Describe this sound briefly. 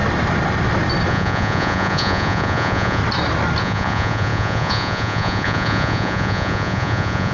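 Big Volvo EC700C crawler excavators' diesel engines running steadily under hydraulic working load, with a faint evenly repeating beep.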